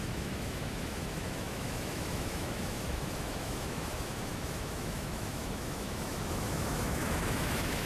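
Steady rushing noise with no tone or rhythm in it, swelling up and falling away once near the end.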